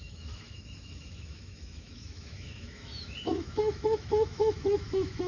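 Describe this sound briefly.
A man's vocal imitation of the greater coucal's call.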